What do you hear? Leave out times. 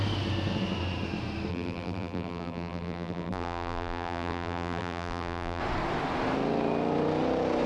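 Street traffic with several cars passing close by in turn, their engines revving loudly, each engine note swelling and falling away as the car goes past.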